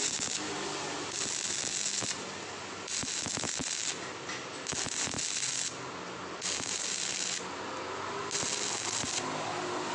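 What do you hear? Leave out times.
Stick (arc) welding with a coated rod on thin-wall square steel tube.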